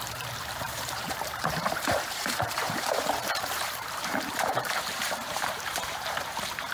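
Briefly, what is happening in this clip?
A horse's hooves splashing and clattering on stones as it walks through a shallow, trickling creek, over the steady sound of running water.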